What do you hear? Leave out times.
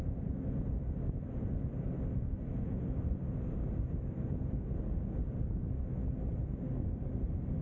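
A stock Yamaha Mio scooter's single-cylinder four-stroke engine running at a steady cruising speed, mixed with wind and road noise rushing past the microphone.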